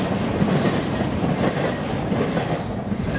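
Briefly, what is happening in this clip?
A train passing.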